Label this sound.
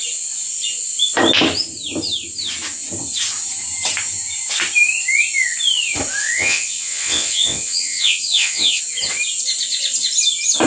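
pool balls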